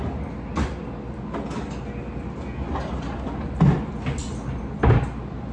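Kitchen handling noise: things being picked up and set down on a counter, with two sharp knocks about four seconds in and again about a second later.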